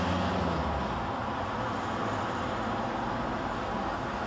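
Steady outdoor traffic noise, with a low engine hum that fades out about a second in.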